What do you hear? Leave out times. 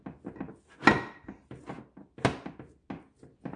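Glass loaf pans of bread dough being handled on a countertop: several sudden knocks and thunks.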